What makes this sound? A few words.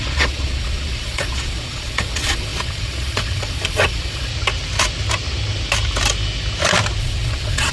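clicks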